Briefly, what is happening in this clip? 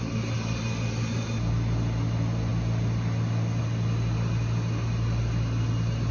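Steady low machine hum with an even hiss, typical of aquarium pumps and air handling running.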